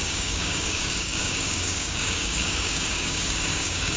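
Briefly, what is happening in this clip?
Compressed-air paint spray gun hissing steadily as car paint is sprayed, over a steady low rumble.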